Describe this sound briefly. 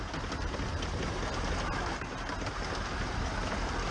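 15-inch-gauge steam locomotive 'The Bug' on the move, heard close up from on the engine: a steady rushing running noise with wheels clicking over rail joints.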